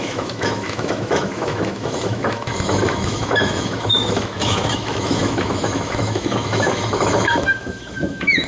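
Hand-cranked apple mill being turned, its blades and rollers crushing whole apples into pulp for cider: an irregular run of ratcheting clicks and crunches, with a few short squeaks.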